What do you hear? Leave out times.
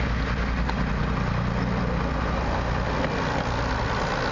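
A first-generation British Rail single-car diesel railcar ('bubble car') passes close by under power. Its underfloor diesel engines run with a steady low drone, mixed with the noise of its wheels on the track.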